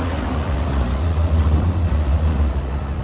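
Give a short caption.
Class 68 diesel-electric locomotive.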